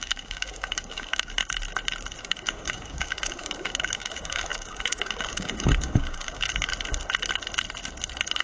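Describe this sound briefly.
Underwater sound heard through a submerged camera.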